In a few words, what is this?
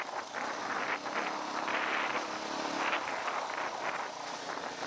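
dirt bike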